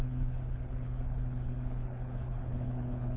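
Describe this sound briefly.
Steady low mechanical hum, with a couple of weaker steady tones above it.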